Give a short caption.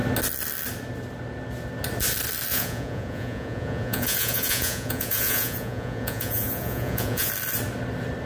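Small wire-feed (MIG) welder running .023 wire, laying short stitch welds on a rusted steel body panel.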